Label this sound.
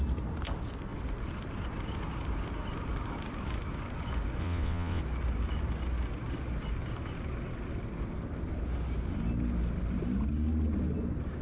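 engine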